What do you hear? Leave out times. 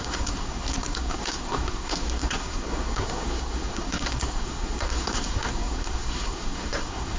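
Typing on a computer keyboard: irregular key clicks all through, some sharper than others.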